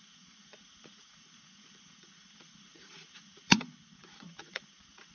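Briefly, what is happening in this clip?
A metal utensil clinking and knocking in a steel camp mug.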